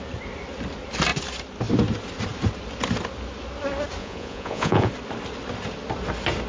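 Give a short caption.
Honeybees buzzing steadily around the opened hives, with a scatter of sharp knocks and scrapes as the crown board and lid are fitted onto a nuc box and pressed down.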